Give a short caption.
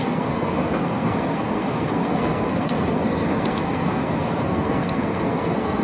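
Steady rush of engine and airflow noise inside the cabin of an Airbus A320 airliner on final approach, heard from a window seat behind the wing.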